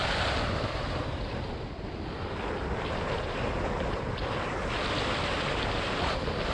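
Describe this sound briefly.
Heavy wind buffeting the microphone of a hood-mounted camera on a Porsche Boxster driven hard through an autocross course, with the car's engine and tyre noise mixed underneath.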